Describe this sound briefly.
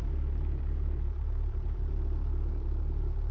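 A pair of Genius 10-inch subwoofers in a ported box playing a steady, loud 36 Hz test tone. Above the deep tone there is a rough fluttering layer from air pushing hard out of the box's port. The drivers make no odd noises, which is taken as a sign of good cone control.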